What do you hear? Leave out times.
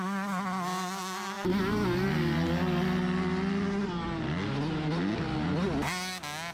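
Motocross bike engines revving hard and easing off as riders accelerate out of corners and shift gears, the pitch climbing and falling over and over. The sound changes abruptly several times.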